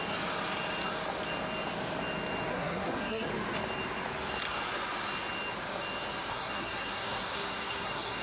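Lorry's reversing alarm beeping at an even rhythm in one high tone as the truck backs up, over the steady running of the truck's diesel engine.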